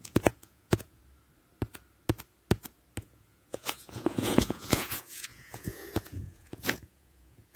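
Handling noise from a smartphone held close to its microphone: irregular clicks and taps, with a longer rustle about three and a half to four and a half seconds in.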